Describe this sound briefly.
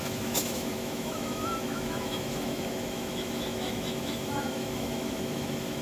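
A steady mechanical hum with several steady tones, unchanging throughout, with a few faint short chicken clucks now and then and a couple of light clicks.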